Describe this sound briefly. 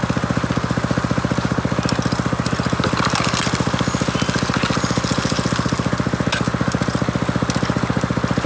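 Small engine-driven water pump feeding a high banker, running steadily, with water washing through and a few sharp clatters.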